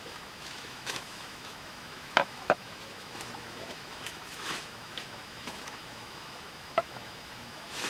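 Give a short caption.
Scattered knocks and clicks of objects being handled in and around a plastic basket on a split-bamboo platform.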